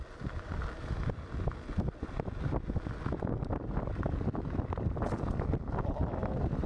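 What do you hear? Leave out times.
Wind buffeting the action-camera microphone as an E100 Eagle electric scooter rides a rough dirt track, with a constant run of rattles and knocks from the bumps.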